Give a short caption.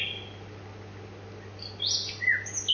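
A songbird singing four phrases of quick notes that step down in pitch, some phrases ending in a fast trill, with short pauses between them.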